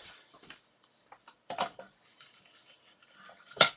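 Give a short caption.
Handling and rummaging noises: scattered rustling and light clatter.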